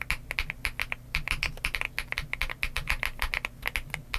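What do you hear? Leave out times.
Continuous fast typing on a Wobkey Rainy75 aluminium-cased mechanical keyboard with JWK linear switches and Cherry-profile PBT keycaps: a dense stream of key clacks.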